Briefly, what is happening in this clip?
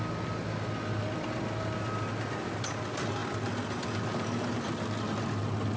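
Farm tractor engines running steadily.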